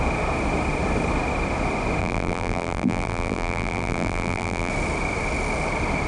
autumn night ambience on stromboli island
Lipari ME, Italy